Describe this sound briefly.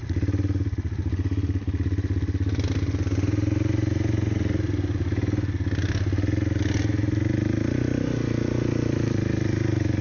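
Quad (ATV) engine running under way offroad, a steady drone whose pitch rises and falls a little with the throttle.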